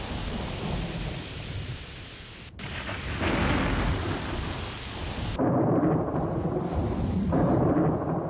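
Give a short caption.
Thunder rumbling and rain during a close thunderstorm, with lightning striking nearby. The sound cuts abruptly between recordings several times.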